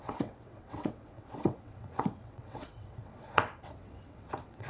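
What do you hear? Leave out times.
Kitchen knife slicing a carrot into rounds on a plastic cutting board.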